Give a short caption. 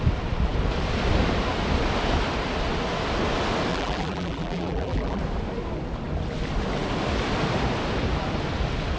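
Mediterranean sea waves washing up on a sandy beach.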